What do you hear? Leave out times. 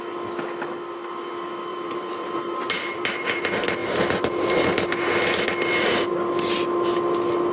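Hand hammer striking hot steel from a lawnmower blade on a chain-wrapped anvil, in quick runs of blows with short pauses, over a steady hum.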